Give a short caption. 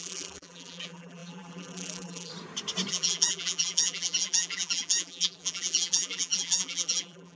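Caged zebra finches singing and calling.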